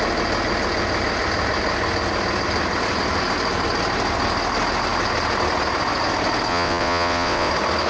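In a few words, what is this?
diesel train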